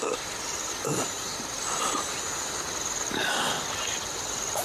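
A wounded man's short, pained gasping breaths, several in a row, the loudest and longest about three and a half seconds in. Under them runs a steady high drone of insects.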